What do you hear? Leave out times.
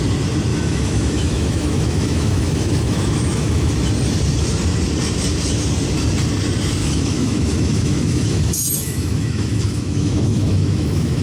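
Norfolk Southern intermodal freight train's double-stack well cars rolling past close by: a steady, loud rumble of steel wheels on rail.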